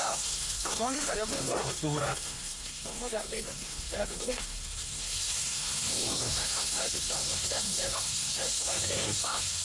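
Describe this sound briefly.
Salmon steaks and shrimp skewers sizzling on a hot flat griddle.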